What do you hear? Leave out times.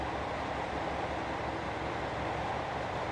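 JR Shikoku 2000 series diesel railcars idling while standing at the platform: a steady low engine throb with a constant hum above it.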